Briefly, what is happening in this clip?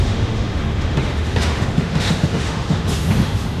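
Train rolling past on the rails: a steady heavy rumble with scattered clicks and clatter from the wheels on the track.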